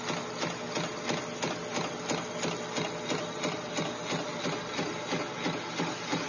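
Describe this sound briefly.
Wire straightening and cutting machine running.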